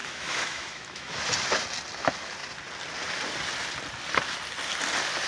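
Plastic bags and plastic wrap rustling and crinkling as hands rummage through a dumpster full of them, swelling and fading, with a few sharp crackles.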